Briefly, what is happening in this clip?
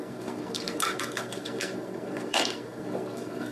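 Cooked lobster claw being cracked and pulled apart by hand: a few scattered sharp, wet clicks and crackles of shell and meat.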